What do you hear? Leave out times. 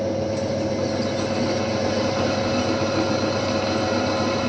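Pillar drill press running steadily as a twist bit drills through a steel plate, the motor's hum mixed with the scrape of the bit cutting metal.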